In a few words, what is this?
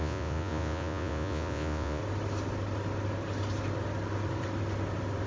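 hum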